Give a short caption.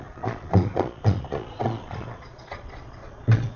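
Scattered clicks and light knocks of hands handling the plastic body of an instant electric water heater tap while working a wire off a terminal inside its open switch housing.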